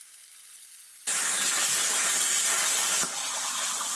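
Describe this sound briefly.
Plasma torch on a CNC plasma table cutting 1/8-inch steel plate: a loud, steady hiss of the cutting arc and air.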